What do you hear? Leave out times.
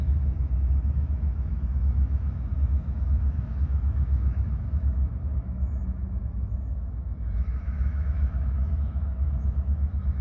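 Steady low rumble of a distant diesel locomotive.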